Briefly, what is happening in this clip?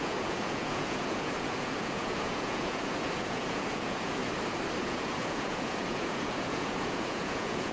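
Whitewater rapids of a boulder-strewn river, rushing and churning in a steady roar of water.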